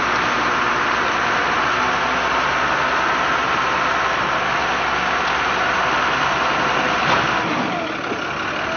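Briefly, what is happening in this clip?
Heavy diesel machinery, a mobile crane and a front-end loader, running steadily.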